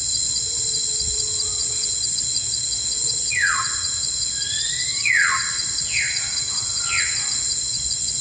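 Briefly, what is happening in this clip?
Steady high-pitched insect chorus, like crickets trilling, with birds calling over it.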